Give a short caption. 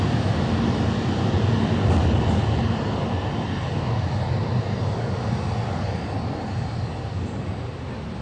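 Station escalator running with a faint steady hum under the hall's noise.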